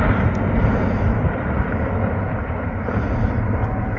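Distant firefighting airplane's engines running as it makes a water drop over a wildfire, heard over a low, uneven rumble. The sound grows slightly fainter as the plane flies off.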